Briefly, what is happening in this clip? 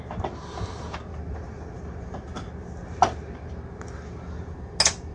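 Scattered sharp clicks and taps of a small Phillips screwdriver and metal parts being handled at the microwave's door-switch bracket screw.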